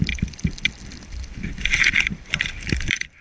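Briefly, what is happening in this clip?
Snowboard carving through powder in a tree glade, picked up by a camera on the rider: hissing and scraping of the board over the snow, with scattered clicks and knocks.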